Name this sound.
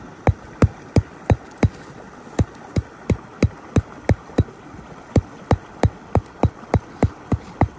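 knocking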